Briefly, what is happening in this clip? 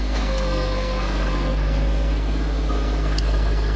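Bobcat MT100 mini track loader's engine running steadily at working throttle as the machine moves.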